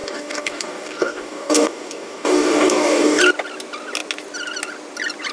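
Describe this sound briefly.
Metal spoon clinking and scraping against jars and a plastic bowl as paste and syrup are spooned into a salad, in short irregular clicks and scrapes.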